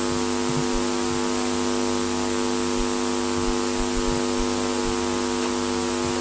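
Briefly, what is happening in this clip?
Steady mains hum with buzzy overtones and a faint high-pitched whine, unchanging throughout.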